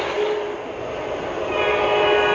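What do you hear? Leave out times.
Lionel O-gauge Amtrak Acela model train running on the track.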